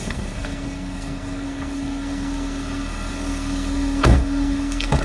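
A car door shutting with a single loud thump about four seconds in, followed by a lighter latch click, over a steady hum.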